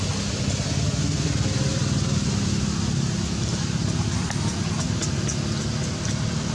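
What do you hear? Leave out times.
Steady low rumble of outdoor background noise.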